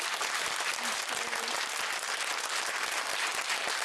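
Studio audience and police officers applauding: steady, dense clapping from many hands, with a few faint voices in it.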